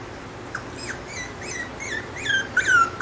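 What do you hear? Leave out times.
Cocker spaniel puppy whimpering.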